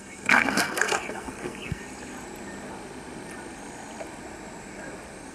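A swimmer splashes as he ducks under the river surface, about half a second in; afterwards only a low steady background of water and breeze.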